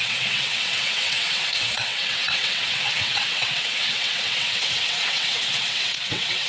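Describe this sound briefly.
Pork pieces sizzling steadily as they fry in a stainless steel wok, with occasional clicks and scrapes of a spatula stirring them against the pan.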